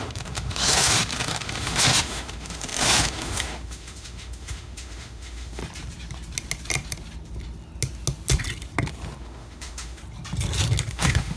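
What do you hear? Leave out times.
Savannah monitor working at a raw egg in a plastic bowl: a few rasping scrapes of eggshell against the bowl.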